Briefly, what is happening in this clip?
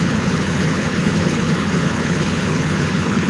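Generator engine running steadily, a continuous low hum.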